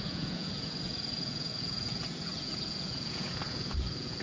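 Crickets trilling steadily in one high, unbroken tone, over a low rushing noise, with a single thump about four seconds in.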